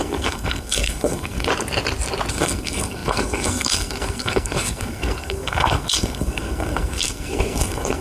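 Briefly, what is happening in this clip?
Close-miked eating: chewing with many sharp crunches of crisp fried food.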